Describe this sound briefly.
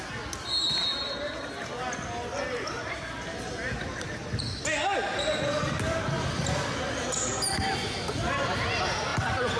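A basketball bouncing on a hardwood gym floor during play, with voices calling out and echoing in the hall.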